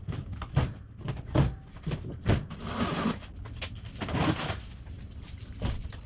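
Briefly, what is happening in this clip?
Large cardboard box being handled and opened.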